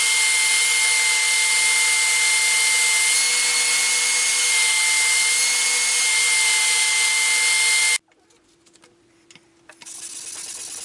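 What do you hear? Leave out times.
Small bench belt sander running with a steady high whine while the steel blade of a cleaver is ground against the belt.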